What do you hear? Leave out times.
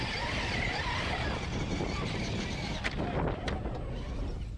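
1/10-scale RC rock crawler's electric motor and gears whining, the whine rising and falling in pitch with the throttle as it climbs a steep dirt hill, over a steady noise of tyres grinding on loose dirt, heard from a camera mounted on the truck.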